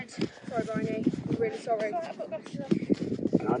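People talking, their words not made out, over a few light taps.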